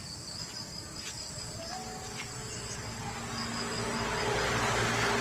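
Insects chirring steadily in the background while a motor vehicle's engine approaches, growing steadily louder through the second half and loudest at the end.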